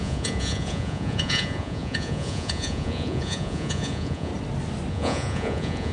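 Metal fork clinking and scraping against a ceramic dinner plate: a scatter of short, light clinks over a steady low room hum.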